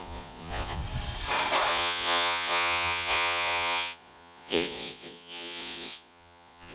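Engine-bay tool work: a few sharp clicks, then a loud, dense mechanical noise for a couple of seconds that stops abruptly. Near the end, a cordless drill-driver spins for about a second with a high whine, turning a screw in an aluminium oil pump housing.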